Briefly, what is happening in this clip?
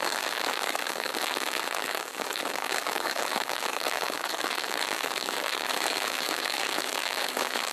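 Steady rain falling, a dense patter of many small drop ticks.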